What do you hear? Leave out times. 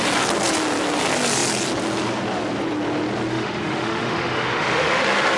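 Several supermodified race cars' V8 engines running around a paved oval, their pitch repeatedly rising and falling as the cars pass and lift and accelerate through the turns.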